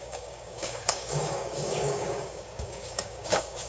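Paper towels being handled on a wooden cutting board: soft rustling of paper, with a few light taps and clicks.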